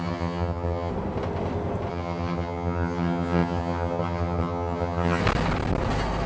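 Solaris Urbino 8.9LE city bus running along a street: a steady engine hum and road rumble with a faint whine. The engine note drops lower about halfway through, and there are a couple of brief knocks near the end.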